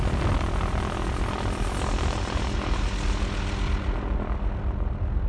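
Steady low engine rumble from the camera aircraft, with a sudden loud rush of wind noise about a third of half a second in that fades slowly over the next five seconds.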